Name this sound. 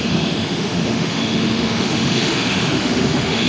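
jet engine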